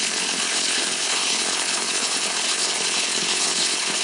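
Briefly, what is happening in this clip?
O.S. FS-48 Surpass four-stroke model glow engine running with its propeller.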